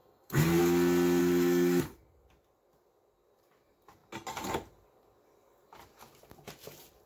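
ZD-985 desoldering gun's built-in vacuum pump running as a steady hum for about a second and a half, sucking molten solder out of the memory battery's solder joints. A short noisy burst follows about four seconds in, then a few faint clicks.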